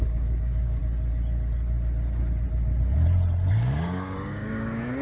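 McLaren 720S's twin-turbo V8 rumbling at low speed, then accelerating hard from about three seconds in, its pitch climbing steadily with a brief dip partway up.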